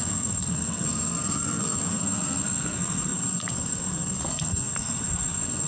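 Outdoor ambience: a steady high-pitched insect drone over a low rumble, broken by a few short sharp clicks.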